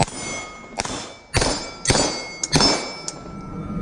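Shot timer's start beep cutting off, then a Staccato XL 2011-style pistol fired five times at steel plates, about half a second to three-quarters of a second apart, each shot followed by the ring of a struck steel plate.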